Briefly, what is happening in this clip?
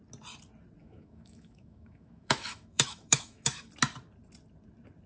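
A person eating with fork and spoon: chewing and cutlery clicking and scraping on a plate, in quick irregular runs of sharp clicks.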